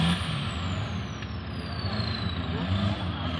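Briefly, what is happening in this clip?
Off-road 4x4 truck engines revving hard again and again, their pitch rising and falling, with voices in the background.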